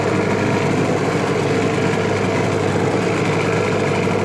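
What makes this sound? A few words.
outboard motor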